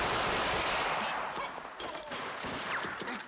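Dense, continuous automatic gunfire at close range: submachine-gun bursts mixed with other shots in a firefight, loud and without a break.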